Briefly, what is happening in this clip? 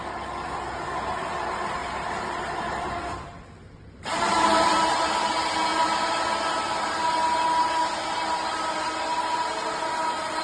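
Electric lift motor of a mobile solar light tower running steadily with a whine as it raises the telescopic lamp pole.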